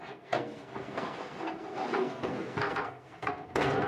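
A tumble dryer's perforated metal drum knocking and scraping against the sheet-metal cabinet as it is manoeuvred back into place. It makes a string of irregular clunks with a short metallic ring after them, the loudest near the end.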